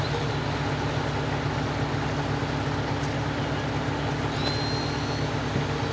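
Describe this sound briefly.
An engine running steadily at idle, a constant low drone.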